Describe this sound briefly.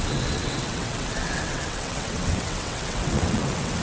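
Steady rain with low rolls of thunder.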